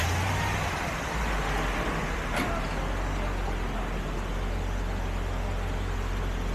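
Street traffic, with a motor vehicle's engine running steadily at a low hum. A single sharp click comes a little under two and a half seconds in.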